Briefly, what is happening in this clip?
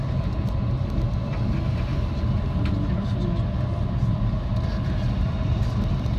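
Cabin running noise of a JR West 323 series electric train in motion, heard from inside the cab motor car: a steady low rumble of wheels on rail with a faint, steady whining tone over it.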